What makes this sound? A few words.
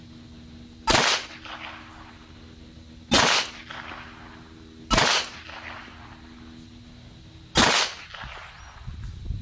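pistol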